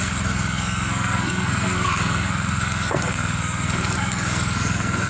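A steady low mechanical hum over faint background hiss, with one short faint sound about three seconds in.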